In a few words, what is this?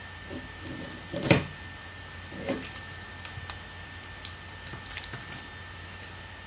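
plastic toy pieces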